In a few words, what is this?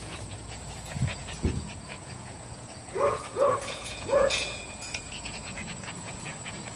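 puppy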